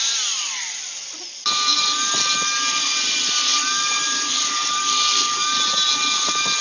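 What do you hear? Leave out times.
Electric angle grinder with a cylindrical sanding drum sanding a wooden vase, its motor whining steadily with a pitch that wavers as the drum is pressed against the wood, over a hiss of abrasive on wood.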